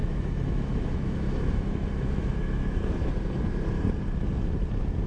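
Honda CRF250L Rally's single-cylinder engine running steadily at road speed, under a steady rush of wind.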